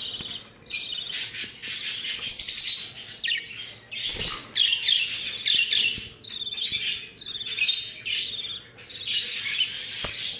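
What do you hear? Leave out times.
Caged budgerigars chattering and chirping, many high calls and warbles overlapping in a dense, unbroken chorus.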